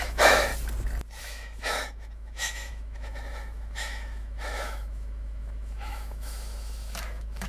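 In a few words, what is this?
person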